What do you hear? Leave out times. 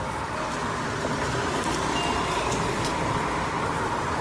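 Steady low outdoor rumble, like distant road traffic, with a few faint light clicks and taps over it.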